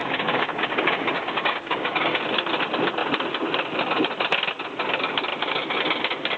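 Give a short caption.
Intamin wooden roller coaster train being hauled up the chain lift hill, with a rapid, continuous clatter from the lift chain and anti-rollback ratchet.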